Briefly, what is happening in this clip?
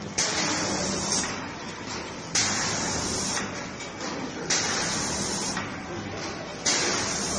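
Facial tissue soft-pack packaging machine running in a steady cycle.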